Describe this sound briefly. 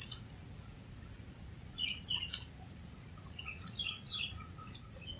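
Insect chorus at a reedy swamp: a continuous high-pitched drone with repeated trains of rhythmic pulsing chirps, and a few short bird chirps.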